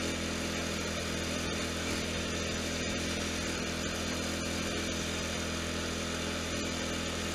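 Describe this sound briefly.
Riding lawn tractor's small engine running steadily at a constant speed as the tractor drives along.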